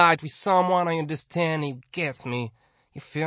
Speech > Solo speech
Surfer dude - I just want to be by nature
Subject : Recording my friend going by OMAT in his van, for a Surfer like voice pack. Date YMD : 2025 August 06 Location : At Vue de tout albi in a van, Albi 81000 Tarn Occitanie France. Shure SM57 with a A2WS windshield. Weather : Sunny and hot, a little windy. Processing : Trimmed, some gain adjustment, tried not to mess too much with it recording to recording. Done inn Audacity. Some fade in/out if a one-shot. Notes : Tips : Script : Everybody wants to bank, I just want to be by nature surfin’, snack with friends, play cards, and make love by the moon light with someone I understand and who understands me. You feel me?
2025, 20s, A2WS, Adult, August, Cardioid, Dude, English-language, France, FR-AV2, In-vehicle, Male, mid-20s, Mono, one-shot, oneshot, RAW, sentence, Single-mic-mono, SM57, Surfer, Tascam, VA, Voice-acting